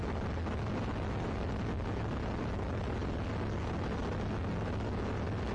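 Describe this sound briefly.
Steady drone of a Zenith CH701 light aircraft's engine and propeller in level flight, heard from inside the cockpit with wind noise over it.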